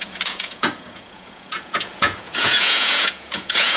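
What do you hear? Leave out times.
Ryobi 18-volt cordless drill boring a mounting hole into the truck's front-end panel. It starts in a few short, stop-start bursts.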